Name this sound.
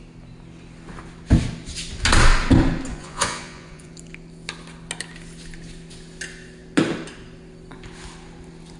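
knocks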